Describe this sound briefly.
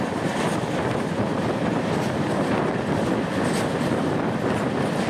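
Passenger train running at speed, heard from an open coach doorway: a loud, steady rumble of wheels on rails with scattered clickety-clack clicks, passing through a rock tunnel.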